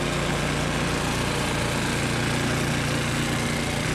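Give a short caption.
Qualcast petrol cylinder mower fitted with a scarifier/lawn-rake cassette, its small petrol engine running steadily as it works across the lawn raking up leaves.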